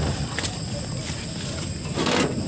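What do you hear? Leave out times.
Scattered metal clicks and knocks from handbrake cable and brake parts being worked by hand.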